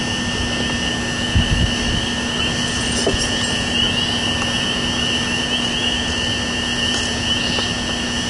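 Steady, high-pitched chorus of crickets trilling at night, with a faint low hum underneath and a few soft handling bumps about one and a half seconds in.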